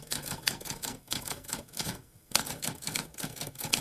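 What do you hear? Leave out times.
Typewriter typing.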